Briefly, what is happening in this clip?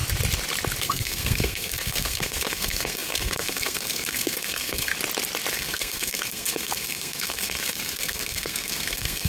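Rain falling, with many sharp individual drops striking a surface at irregular intervals over a steady hiss.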